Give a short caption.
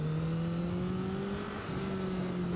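Sport motorcycle engine under way.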